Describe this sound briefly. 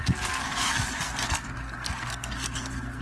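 Paper food wrapper crinkling and rustling as it is handled.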